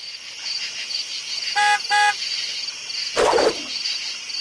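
Insects chirping in a steady pulsing chorus. About one and a half seconds in come two short, identical car-horn beeps, and a second later a single dull thud.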